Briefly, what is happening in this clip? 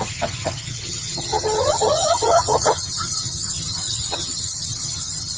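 Chickens clucking.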